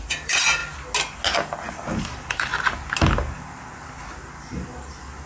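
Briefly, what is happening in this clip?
Irregular clicks, taps and short scrapes of small metal and plastic parts being handled on a disassembled mini USB fan.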